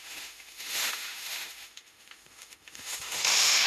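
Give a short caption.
Footsteps crunching and rustling through dry banana leaf litter: a few irregular crunches.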